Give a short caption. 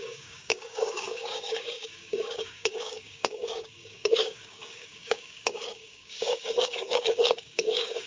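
Metal spatula stirring and scraping egg, potato and tomato around a metal kadai, giving many quick, irregular scrapes and clicks over a steady sizzle of frying. The eggs are being scrambled into the fry.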